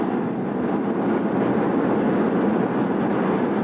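Steady road and wind noise inside the cabin of a Mahindra XUV500 SUV moving along a smooth highway.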